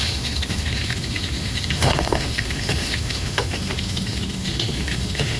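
Pieces of palm civet meat frying in hot oil in a wok: a steady sizzle with scattered pops and crackles.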